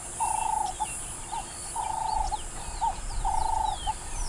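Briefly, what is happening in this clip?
Birdsong chorus.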